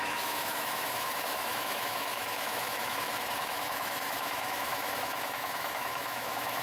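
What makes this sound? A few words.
belt sander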